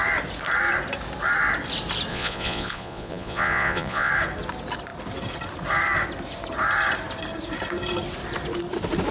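House crows cawing while feeding at a bowl of grain: seven short caws in three groups, three close together near the start, then two about three seconds in, then two more a couple of seconds later.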